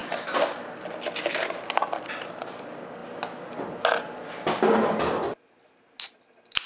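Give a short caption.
Clattering and rustling at a soda vending machine, with coins dropping into it, in irregular bursts.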